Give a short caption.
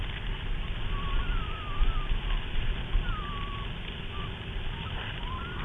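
Low steady rumble of a ski tow boat under way, its engine and wake churning. A thin, high whine that wavers in pitch comes and goes several times.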